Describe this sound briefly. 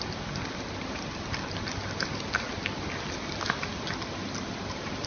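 Mini dachshund puppy chewing and gnawing at a raw lamb shank held in a hand.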